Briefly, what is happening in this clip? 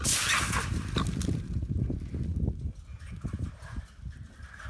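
Trapped feral hogs grunting and squealing.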